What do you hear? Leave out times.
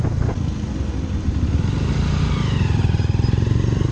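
Motorcycle engine running steadily under way, heard from the rider's on-board camera with road and wind noise over it.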